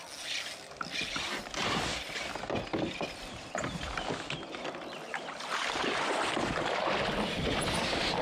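Water splashing and sloshing around a fishing kayak, with scattered sharp knocks and clicks against the hull and gear; the splashing grows louder and denser in the last few seconds.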